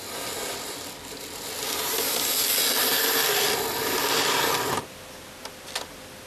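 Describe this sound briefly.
H0e narrow-gauge model train running on track: the small electric motor of a Wengernalpbahn HE 2/2 model locomotive whirring, with the wheels rattling on the rails. It swells and fades in turn as the train goes round the layout.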